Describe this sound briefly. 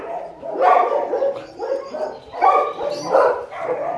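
Several dogs barking and yipping almost without a break, with a person's voice mixed in.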